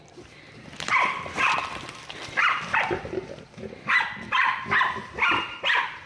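Tracking dog barking at a wounded hog it has found: about ten sharp barks in a row, starting about half a second in and coming roughly every half second.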